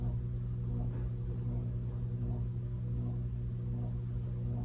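Room tone: a steady low hum with faint, soft sounds now and then.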